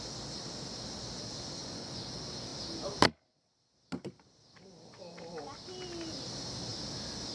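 A frisbee hits the camera with a single sharp knock about three seconds in. The sound cuts out for nearly a second after it, then comes back with a couple of small clicks. A steady high hiss runs underneath.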